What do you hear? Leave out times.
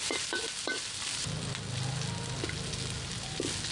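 Garlic, chillies and kaffir lime leaves sizzling in hot oil in a steel wok, with a metal spatula scraping and clinking against the wok again and again as they are stir-fried.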